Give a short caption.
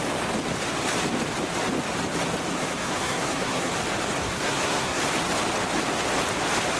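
Steady rush of water and wind on the microphone while moving alongside sprint kayaks being paddled, with a faint steady hum underneath.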